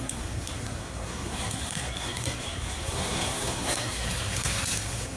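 Plastic squeegee worked along the edge of self-adhesive architectural vinyl film on a cabinet side, giving faint, scattered ticks and crackles over a low steady hum.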